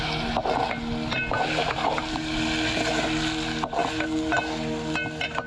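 Food sizzling as it fries in a pan, with a spoon scraping and knocking against the pan as it is stirred at an irregular pace.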